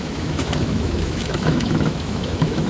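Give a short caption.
Steady pattering noise like light rain, with many fine ticks and two sharp clicks.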